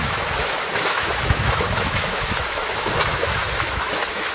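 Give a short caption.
Water splashing and sloshing as African elephants wade through a shallow river, over a steady rush of water.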